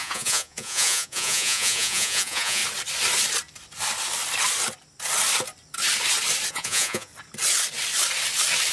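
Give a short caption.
Trowel or float scraping and smoothing cement mortar on brickwork.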